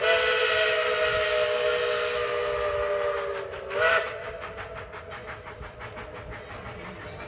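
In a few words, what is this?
steam whistle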